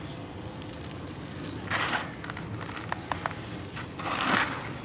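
Hands crumbling and raking dry, gritty crushed charcoal in a tray: a crunching, rustling rush of falling grains about two seconds in and again, louder, near the end, with a few small clicks of pieces knocking together between them. A steady low hum runs underneath.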